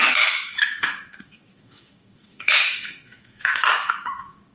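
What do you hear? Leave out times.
Small hard-plastic toy pieces handled and set down on a tiled floor: scattered clicks and clatters in short clusters, with quiet gaps between them.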